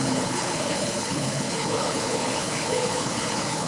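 Steady hiss with a faint low hum.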